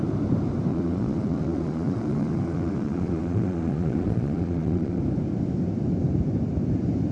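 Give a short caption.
Steady low rumble of wind buffeting the microphone, mixed with surf breaking on the shore.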